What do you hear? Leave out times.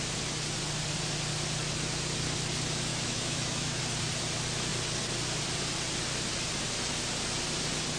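Steady hiss of noise like static, slowly swelling louder, with a faint low hum beneath.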